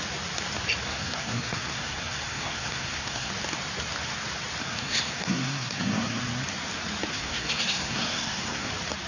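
Steady rain hiss with scattered sharp clicks, and a person's low voice briefly about five and a half seconds in.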